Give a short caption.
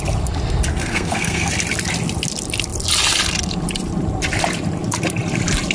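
Small wet sounds of water dripping and trickling on mud.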